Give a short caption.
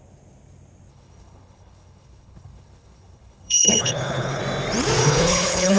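FPV quadcopter on the ground.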